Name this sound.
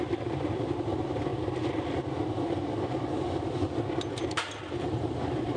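oil burner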